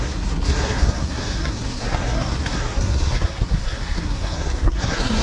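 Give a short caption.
Mountain bike being ridden fast down a dirt woodland trail, heard from a camera on the bike: steady wind buffeting on the microphone mixed with the bike's rolling noise over the ground.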